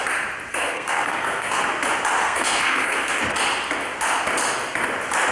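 Table-tennis ball clicking off the bats and the table in quick succession during play, several hits a second.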